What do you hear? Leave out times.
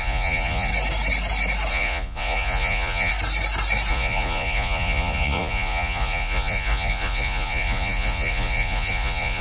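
Old steel chisel rubbed back and forth on a wet Makita 1300-grit water stone, a steady gritty scraping with a few short breaks, as the chisel's face is matted on the stone.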